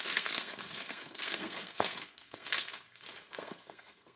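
Crinkling and rustling of a cracker box's clear plastic inner bag and cardboard flaps as hands pull them open, busiest for about three seconds and then tapering off.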